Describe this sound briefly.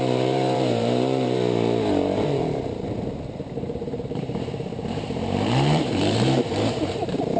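Yamaha WR four-stroke single-cylinder dirt bike engine running at a steady throttle.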